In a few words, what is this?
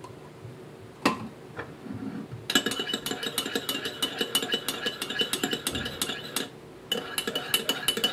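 spoon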